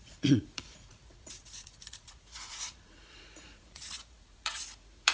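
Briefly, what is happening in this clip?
Hands handling small parts and tools on a wooden desk.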